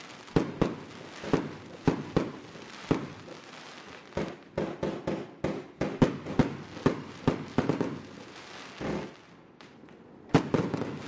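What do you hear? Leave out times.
A 49-shot consumer firework cake firing in rapid succession: shots launching and bursting into crackling flowers, with dense crackle between the louder reports.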